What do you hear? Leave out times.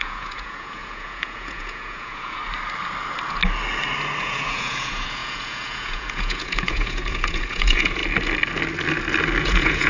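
Drift trike rolling downhill on wet asphalt.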